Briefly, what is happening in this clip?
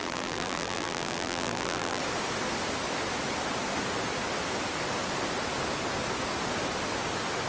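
Joren Falls, a waterfall plunging into its plunge pool, making a steady, dense rush of falling water.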